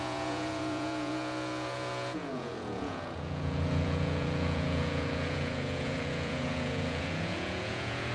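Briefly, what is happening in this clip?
Pulling truck's engine running hard under load as it drags a weight-transfer sled, held at high, fairly steady revs.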